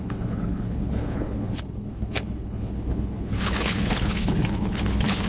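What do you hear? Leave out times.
Steady low hum of a car engine idling, heard inside the car's cabin.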